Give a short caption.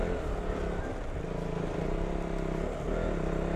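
Motorcycle engine being ridden through the gears, its pitch climbing under throttle and dropping at each shift, over a steady low rumble of wind on the microphone.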